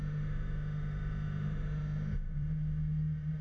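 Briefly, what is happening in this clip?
Can-Am Spyder three-wheeled motorcycle's engine running steadily at cruising speed.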